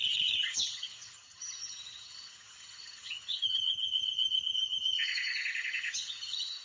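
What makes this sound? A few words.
bird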